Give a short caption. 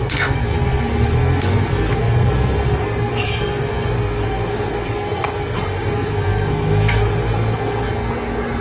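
A wok of chicken curry simmering over a steady kitchen hum with a low rumble.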